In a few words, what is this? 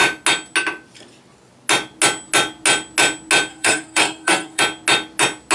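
hammer on anvil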